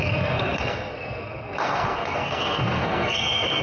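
Badminton rally: a sharp racket strike on the shuttlecock about two seconds in, with lighter hits after it and shoes squeaking on the court floor.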